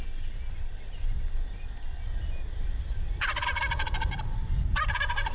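Wild turkey gobbling twice in quick succession, starting about three and a half seconds in, each gobble a rapid rattling call of about a second. A steady low rumble runs underneath.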